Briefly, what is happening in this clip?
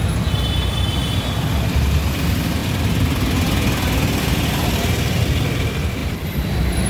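Roadside traffic noise: a steady low rumble of passing vehicles, with a few brief high tones now and then.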